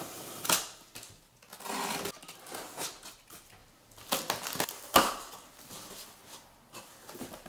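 A utility knife slitting the packing tape on a large cardboard box, then the cardboard flaps being pulled open and handled, with several sharp knocks and scraping rustles.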